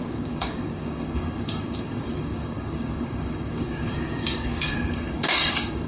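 Forks and spoons clinking against plates and a glass serving bowl while people eat, a few scattered light clicks with one sharper clink near the end, over a low steady hum.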